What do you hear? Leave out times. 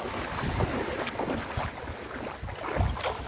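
Wind buffeting the microphone in gusts, with irregular splashing steps wading through shallow water.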